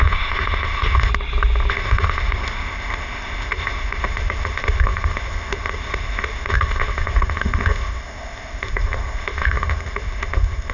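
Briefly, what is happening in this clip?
Mountain bike riding down a dirt and gravel track, heard from a helmet-mounted camera: wind buffeting the microphone, with tyres rolling over the surface and the bike rattling.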